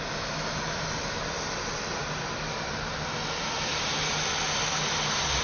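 Floatplane's propeller engine running steadily, slowly growing louder.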